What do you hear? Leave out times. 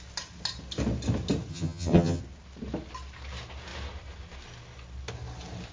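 Eggs, vegetables and bacon sizzling in a frying pan, with a steady hiss and frequent irregular scraping and tapping of a utensil against the pan as they are stirred.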